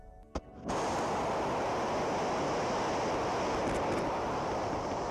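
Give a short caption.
Rocket motor firing on a static test: a short click.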